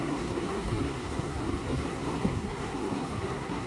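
Pumped water pouring steadily from a large discharge pipe and churning the pond surface below: an even, unbroken rushing.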